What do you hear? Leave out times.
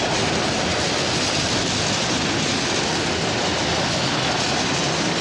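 Freight train passing at close range.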